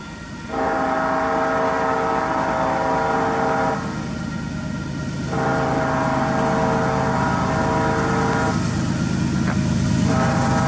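Union Pacific diesel freight locomotive's air horn sounding three long chord blasts, separated by short gaps, as the train approaches. Beneath the horn the low rumble of the locomotives' diesel engines grows louder near the end.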